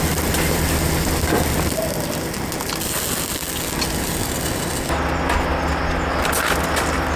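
Beef scraps sizzling and crackling on a tabletop charcoal grill. About four and a half seconds in this gives way to a few short clatters as things are handled on the table.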